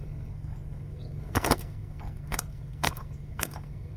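A mirror carp being handled in a wet landing net: four short, sharp slaps and knocks from the fish and net about half a second apart, the first of them doubled, over a faint steady rumble.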